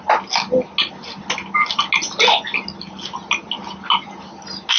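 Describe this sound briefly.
Close-miked crunchy bite into a crispy fried tortilla piece.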